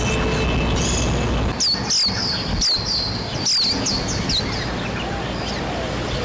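White-eye (pleci) chirping: a quick run of short, sharp, high-pitched notes about two to five seconds in, over a steady background hiss.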